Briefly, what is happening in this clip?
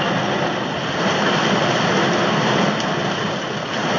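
Heavy downpour falling on a car's roof and glass, heard from inside the cabin as a dense, steady hiss.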